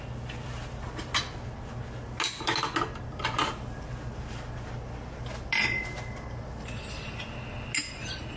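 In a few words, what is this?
espresso prep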